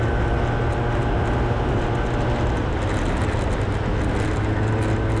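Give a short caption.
Motorbike engine running steadily while riding, its note drifting gently up and down with speed, over wind and road noise.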